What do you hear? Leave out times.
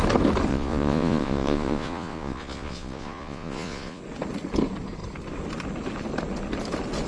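Enduro mountain bike ridden over a rough trail: tyres running over dirt and stones, with the bike rattling and knocking irregularly as it goes.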